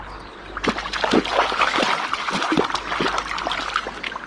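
Water splashing in quick, irregular splashes that start about a second in, over the steady run of a small river: a hooked brown trout thrashing at the surface as it is drawn in to be landed.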